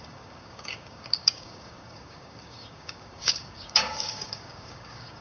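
A few sharp clicks and, about three and a half seconds in, a metallic clank with a brief ring, from hand work at a stopped chipper-shredder, over a steady high insect chirring.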